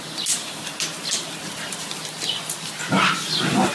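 A dog vocalizes briefly about three seconds in, after a few sharp clicks in the first half.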